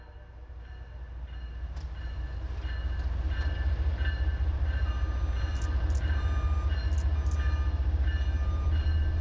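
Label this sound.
train horn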